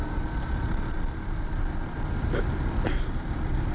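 Motorcycle riding along at a steady cruising speed, heard mostly as loud, low wind noise on the microphone with the engine underneath. Two short clicks about two and a half and three seconds in.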